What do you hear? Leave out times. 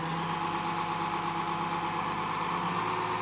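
1999 Crane Carrier garbage truck's diesel engine running at raised revs that step up in pitch.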